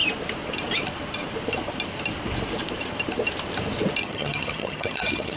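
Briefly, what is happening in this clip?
Eurasian tree sparrows pecking seed from a plate: irregular light taps and clicks, with short high bird chirps scattered through.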